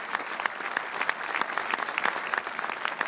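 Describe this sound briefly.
Audience applauding: dense, steady hand-clapping from many people.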